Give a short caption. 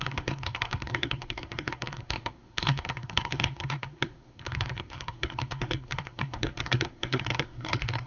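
Fast, continuous touch typing on a mechanical keyboard with stock Drop Holy Panda tactile switches, MT3 keycaps, a brass plate and a foam-filled acrylic case: a dense run of keystroke clacks, broken by short pauses a few times.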